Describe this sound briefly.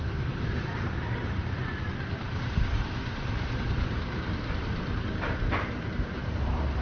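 Street noise: a steady rush of motor vehicles.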